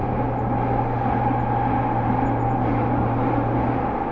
Metro trip 4
Madrid metro trip. Recorded with Soundfield SPS200, Sound Devices 788T, converted to stereo by Harpex-X
ambiance, ambisonic, field-recording, metro, subway, train, tube, underground